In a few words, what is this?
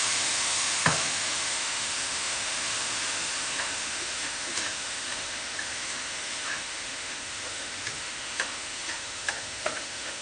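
frying pan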